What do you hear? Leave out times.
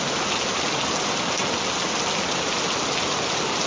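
Steady rain falling on water, a constant hiss with faint pattering ticks.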